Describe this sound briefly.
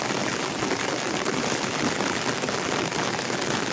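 Steady rain falling and pattering on surfaces.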